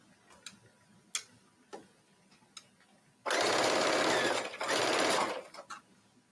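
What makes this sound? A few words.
sewing machine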